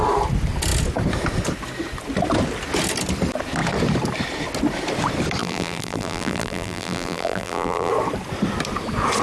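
Water lapping and sloshing against a small boat's hull over a steady low rumble, with irregular sharp clicks and knocks scattered throughout.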